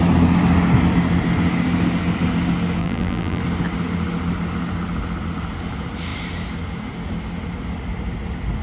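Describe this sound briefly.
Class 165 diesel multiple unit pulling away: its underfloor diesel engines run with a steady drone.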